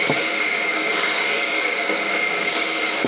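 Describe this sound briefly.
Small parts and tools being handled on a workbench.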